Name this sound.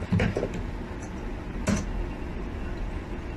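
computer keyboard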